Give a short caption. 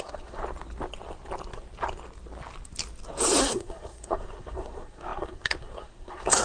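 Close-miked eating of sauce-coated flat glass noodles.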